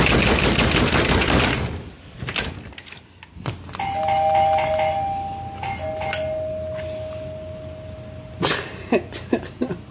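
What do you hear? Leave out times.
A house door being handled and opened, with knocks, thumps and rustling.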